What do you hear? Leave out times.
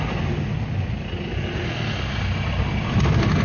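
A car driving along a road: a steady low rumble of engine and tyres.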